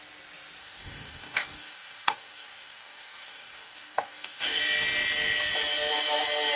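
A few sharp wooden knocks as parts are handled on the bench, then about four and a half seconds in the motor of a home-made spindle (drum) sander switches on and runs with a loud, steady whine.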